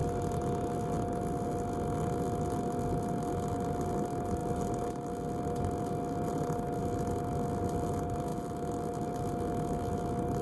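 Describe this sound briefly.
MIG welding arc running steadily as it lays a horizontal (2G) root pass, a continuous even noise with two steady tones running underneath.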